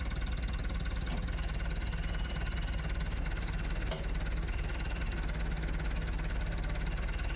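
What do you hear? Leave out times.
Massey Ferguson 165 tractor engine running.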